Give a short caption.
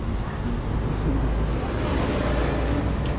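Street background noise: a steady low rumble of traffic, with faint voices in the background.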